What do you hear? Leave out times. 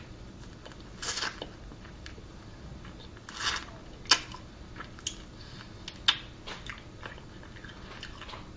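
A person biting and chewing air-fried chicken wings.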